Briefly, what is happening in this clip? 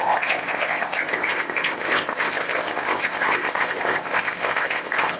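Audience applause that has thinned to scattered hand claps, with crowd murmur underneath, in a large hall.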